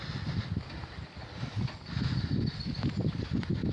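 A pony's hooves on grass and the rattle and knock of the four-wheeled carriage it is pulling, growing louder and busier about halfway through as it passes close by.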